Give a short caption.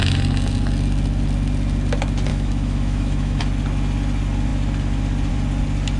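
Welding arc crackling and hissing while a nut is welded onto a sheared wheel-hub stud to heat it loose for extraction.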